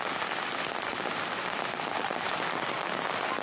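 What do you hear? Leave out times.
Steady rain falling: a dense, even patter of many small drops striking hard surfaces.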